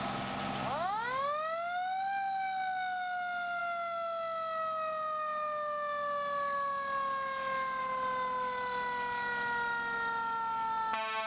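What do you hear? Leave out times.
Fire engines' motors and pumps running while water sprays from hose lines.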